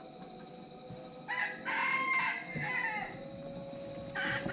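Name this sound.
junglefowl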